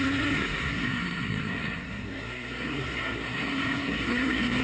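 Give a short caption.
Dirt bike engine revving up and down as the bike is ridden round a motocross track, over a rush of wind noise.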